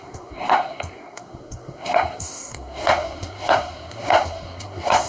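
A kitchen knife slicing a carrot into rounds on a wooden cutting board. There are six sharp chops of the blade going through the carrot onto the board, at uneven gaps of about a second.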